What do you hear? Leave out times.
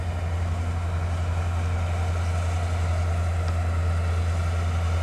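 Bulldozer's heavy diesel engine running steadily under load while pushing soil.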